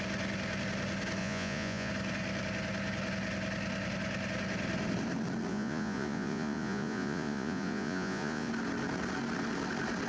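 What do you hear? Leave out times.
Heavy diesel engine idling steadily.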